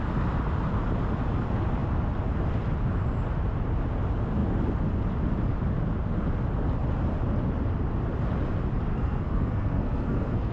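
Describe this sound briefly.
Steady road and wind noise of a car driving along a city street, a constant low rumble with passing traffic.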